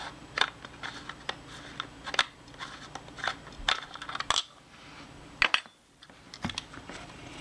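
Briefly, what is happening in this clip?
Small metal clicks, taps and light scrapes of a flat steel tool working inside a folding camera's body, unscrewing the retaining ring that holds the shutter and lens assembly.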